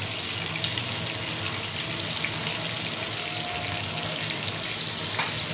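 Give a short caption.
Turmeric-coated hilsa fish pieces frying in hot oil in a kadai: a steady sizzle with fine crackling.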